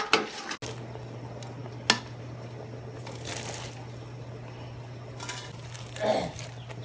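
Sharp clinks of a metal pot and utensils, then a short rush as carrots and green beans are tipped from a mesh strainer into a pot of hot broth. A steady low hum starts about half a second in.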